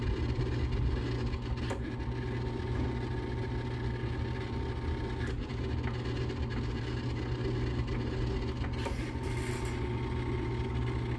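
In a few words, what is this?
motor base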